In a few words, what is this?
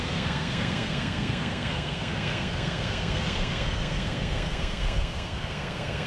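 jet engine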